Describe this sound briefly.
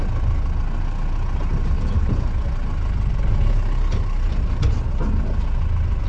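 Off-road jeep's engine running under load as it crawls over a rough, rocky track, a steady low rumble with a faint high whine beneath it and occasional knocks and rattles from the body.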